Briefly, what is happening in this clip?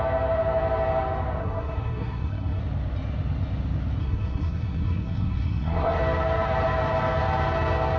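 Norfolk Southern freight train approaching, the low rumble of its diesel locomotives growing.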